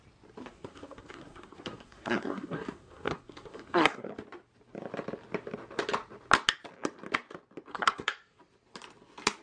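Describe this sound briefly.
Packaging being handled: a plastic tray in a product box and a small cardboard box give irregular rustling, scraping, clicks and knocks throughout.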